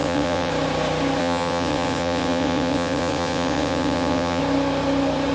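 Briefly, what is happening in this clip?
Concrete pump truck's engine running steadily while it pumps concrete through the boom hose, a constant hum with held tones.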